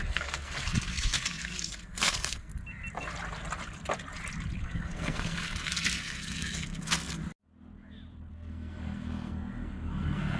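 Water splashing and trickling as handfuls of small fish are scooped out of a bucket of water and dropped into a wicker basket, with a few sharper splashes. After a sudden break about seven and a half seconds in, a steady low outdoor hum takes over.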